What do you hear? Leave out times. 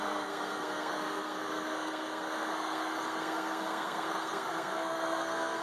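Valmet 603S feller buncher running at close range.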